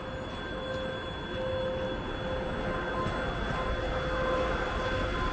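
EP2K electric locomotives pulling a passenger train away from a station at low speed, passing close. A steady whine sits over the rumble of the wheels on the rails, and it grows louder about one and a half seconds in as the locomotive draws near.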